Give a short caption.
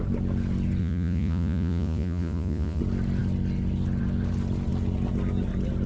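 Fishing charter boat's engine running steadily, a constant low hum.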